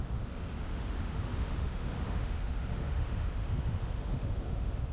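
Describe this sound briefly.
Wind buffeting the microphone: a steady, loud low rumble with a broad rushing hiss above it.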